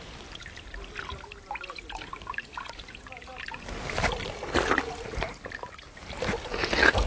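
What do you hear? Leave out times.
Small spring trickling weakly, barely running in the drought.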